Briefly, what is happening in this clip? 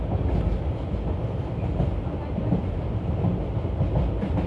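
Express passenger coach running along the track, heard from an open coach window: a steady wheel-on-rail rumble with scattered clicks and clacks from the rails.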